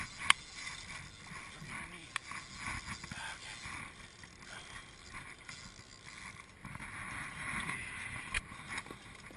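Water lapping against a plastic fishing kayak's hull, with a few sharp knocks of gear on the hull.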